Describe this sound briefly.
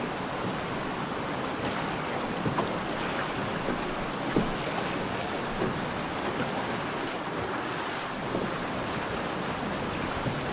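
Steady rush of fast-flowing Upper Kenai River water around a boat, with wind buffeting the microphone.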